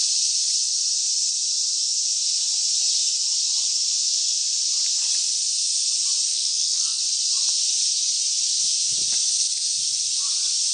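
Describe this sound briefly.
Cicadas in a summer chorus: a loud, steady, high-pitched hissing drone that does not let up. A few faint low knocks sound over it.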